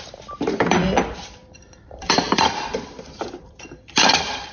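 Grey ceramic bowls and plates clinking against each other as they are handled and set down in a stack, several sharp clinks with short ringing: one about a second in, two close together mid-way, and more near the end.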